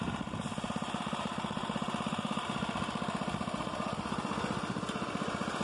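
Mini bike's small gas engine idling steadily, with an even, rapid beat.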